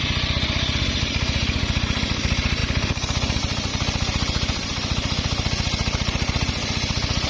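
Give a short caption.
Homemade engine-driven circular saw bench running steadily while its large blade rips lengthwise through a timber beam.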